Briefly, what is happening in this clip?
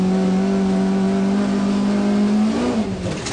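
Volvo 240 rally car's engine heard from inside the cabin, held hard at high revs in third gear, its pitch dropping and climbing back several times as the driver lifts and accelerates through bends. Gravel and stones crack sharply against the underbody throughout.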